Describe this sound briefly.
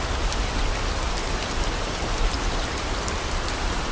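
Steady rain falling, with scattered drop ticks and a low rumble that swells a few times.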